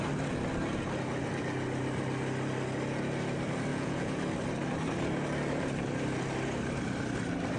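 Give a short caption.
IZh Jupiter-3 motorcycle's two-stroke twin engine running at steady riding revs on a dirt field track.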